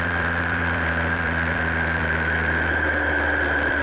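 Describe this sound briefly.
Vehicle engine running steadily, with a steady high whine over its low hum.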